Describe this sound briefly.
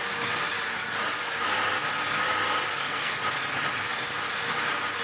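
Wood lathe turning a wooden spindle while a hand-held chisel cuts into it: steady cutting noise of wood being shaved, over a faint steady whine from the machine.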